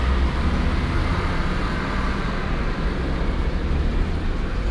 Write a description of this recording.
the train runs through, traffic sound, Railroad Crossing